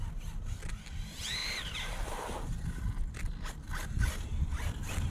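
Hyper 10 SC electric short course RC truck driving on asphalt under its sensored Reedy brushless motor, freshly rebuilt with a new rotor. The motor whine rises and falls once about one and a half seconds in, over a constant low rumble.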